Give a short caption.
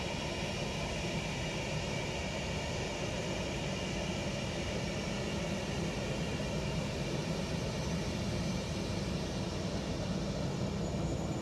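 Jet engines of a taxiing Lauda Airbus twin-engine airliner running at low thrust: a steady roar with a high-pitched whine held throughout.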